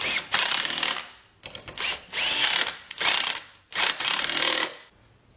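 Bosch power driver run in four short bursts of about a second each, with a whine that rises and falls in pitch, driving in the fasteners that hold the scooter's ignition coil.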